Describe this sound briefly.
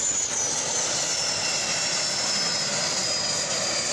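Air Tractor crop duster's turboprop engine whining, its pitch falling slowly as the turbine winds down.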